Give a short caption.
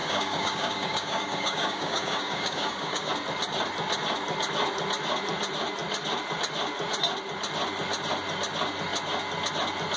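Old stationary 'black' desi engine of the Ruston Hornsby kind, with a large flywheel, running steadily at an even beat.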